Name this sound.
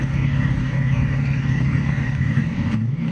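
motorcycle engine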